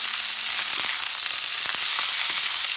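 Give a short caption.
A kitchen knife tapping irregularly through sliced shallots onto a wooden chopping board.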